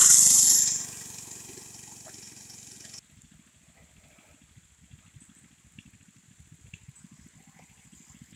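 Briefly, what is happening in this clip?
A mini bike passes close by.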